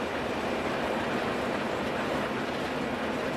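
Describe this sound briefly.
Inside the cab of a 2005 Country Coach Inspire diesel motorhome cruising at highway speed: a steady rumble of tyres, wind and engine, growing slightly louder.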